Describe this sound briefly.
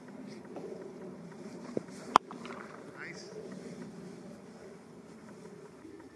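Gusty wind rumbling steadily on the microphone, broken by several sharp knocks.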